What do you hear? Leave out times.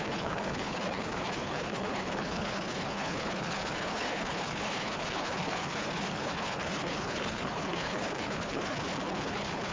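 Police cruiser driving fast on the highway: a steady, loud engine drone with road and wind noise, unbroken throughout.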